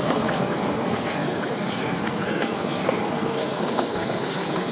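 Outdoor insect chorus: a steady high-pitched drone that drops slightly in pitch about three and a half seconds in, with scattered faint clicks beneath it.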